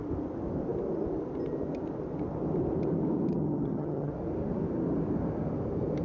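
Jet engines of a four-ship formation of MiG-29 fighters heard from the ground, a steady rumbling noise that grows a little louder midway.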